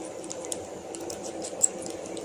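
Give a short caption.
Small scattered metal clicks and taps of a screwdriver and coil leads against the post screws of a rebuildable dripping atomizer deck as coils are seated.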